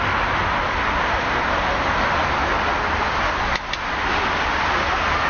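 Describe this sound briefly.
Boeing 737-800's CFM56-7B turbofan engines at takeoff power during the takeoff roll.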